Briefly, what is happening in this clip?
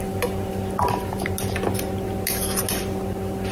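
Kitchen tongs clicking and tapping against the slow cooker's crock as raw chicken breasts are laid in: a handful of sharp, separate clicks.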